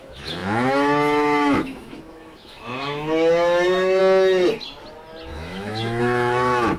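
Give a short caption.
Cattle mooing again and again.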